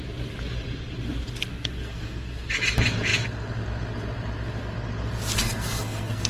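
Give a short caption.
Steady low wind rumble on the microphone, with several short swishing hisses from a spinning rod being cast and the line running off the reel.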